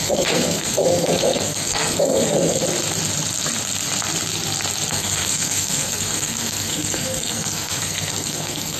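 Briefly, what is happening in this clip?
Sliced onions sizzling in hot coconut oil in a pan on low heat, a steady hiss with scattered crackles.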